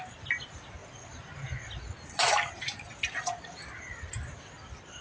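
Water splashing and dripping as ripe snap melons are washed by hand in a steel bowl, with a few sharp splashes, the loudest about halfway through.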